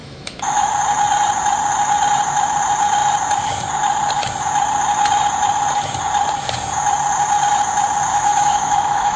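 Small electric motor and gearbox of a toy RC bulldozer whining at a steady pitch. It starts abruptly about half a second in and runs on without a break.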